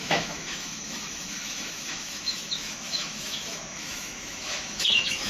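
A hand squeezing and mixing a wet flour-and-yeast batter in a terracotta clay bowl, with birds chirping faintly and a louder short sound about four and a half seconds in.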